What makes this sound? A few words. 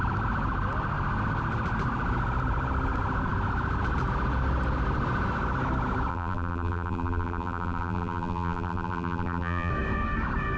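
police siren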